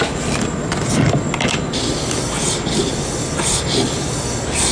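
A floor bike pump's hose connector being fitted onto the valve of a homemade PVC air cannon, with two sharp clicks about a second in. Fainter strokes of the pump follow as it is worked to pressurise the tank.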